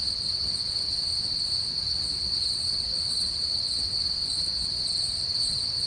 Crickets in a field, summer night. Recorded with H2N, no editing.